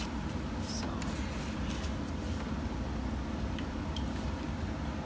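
A few light clicks and taps as a replacement alternator is worked into its mounting in an engine bay, heard over a steady low hum.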